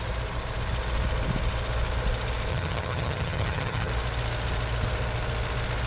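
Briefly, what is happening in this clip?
International Harvester tractor's diesel engine running steadily under load as it pulls a plough through stubble.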